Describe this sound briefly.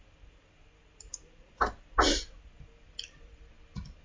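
Computer mouse clicks and keyboard keystrokes, scattered and irregular, with a few louder clicks.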